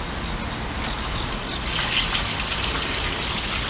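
Water poured from a bucket into the inlet of a newly laid solid PVC downspout drain, a faint steady pour and trickle, testing that the pipe carries the water away.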